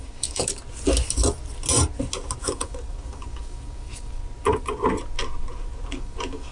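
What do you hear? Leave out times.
Craft wire being handled and bent, with thin aluminium binding wire against thick coloured wire: irregular small clicks and rubbing as the wires touch and shift.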